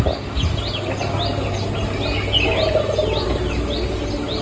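A bird repeating a short rising chirp about three times a second, over a low, steady rumble of ambience.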